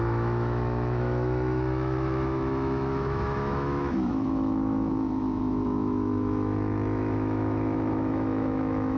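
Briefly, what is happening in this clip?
Benelli 752S parallel-twin engine with its silencer removed, pulling hard under a rider.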